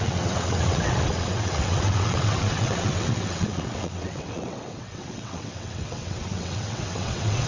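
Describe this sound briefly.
CC 206 (GE CM20EMP) diesel-electric locomotive and its train of tarpaulin-covered cement wagons passing close by: a steady, loud rumble of engine and wheels rolling over the rails.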